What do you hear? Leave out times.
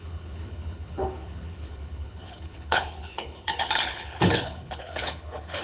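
Stainless steel pressure cooker pot and lid clinking and knocking as the lid is fitted and closed.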